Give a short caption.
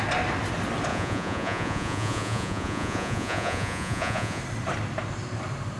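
Tracked demolition excavator at work, its diesel engine running with a steady low drone, with scattered clanks and crunches of steel as its demolition grab pulls at the building's steel framing.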